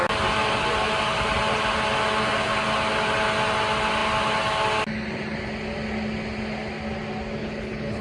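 Steady engine hum with a few steady tones, typical of fire apparatus idling at a scene; the hum drops and changes abruptly about five seconds in.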